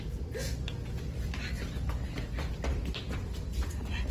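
Footsteps on a tiled hallway floor: irregular light taps and scuffs, over a low steady rumble.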